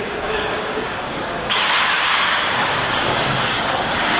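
Ice hockey play in a rink: a couple of sharp clicks of stick and puck on the ice, then from a little under two seconds in a steady scraping hiss of skate blades on the ice.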